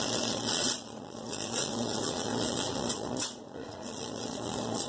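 Rustling and handling of a soft cloth recorder bag, with scattered light clicks and one sharper knock about three and a half seconds in.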